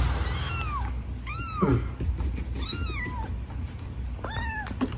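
Young kitten meowing: about five short, high meows, each rising and then falling in pitch, two of them close together near the end.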